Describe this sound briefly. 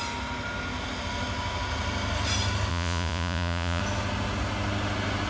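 GB Railfreight class 66 diesel locomotive hauling freight wagons past, its two-stroke engine giving a steady low drone over the rolling of the wheels.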